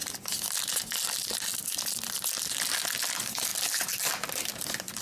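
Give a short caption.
Foil wrapper of a 2012 Topps Strata football card pack crinkling as it is handled and torn open.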